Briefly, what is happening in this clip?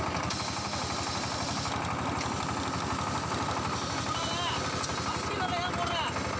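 Small clay wire-cut brick machine running steadily, giving a constant mechanical drone with a fast, even pulsing beat.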